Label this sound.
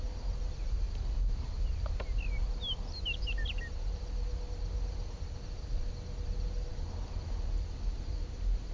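bird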